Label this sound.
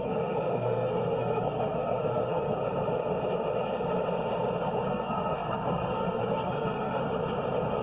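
steam whistle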